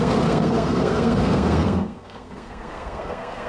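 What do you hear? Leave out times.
Battery-powered garden tractor ploughing snow with its front blade.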